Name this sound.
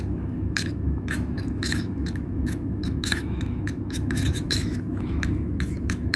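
spoon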